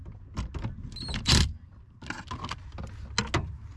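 Cordless driver briefly running a socket onto a hydroboost mounting bolt, with metallic clicks and knocks of the socket and bolt. The loudest moment is a short whir about one and a half seconds in.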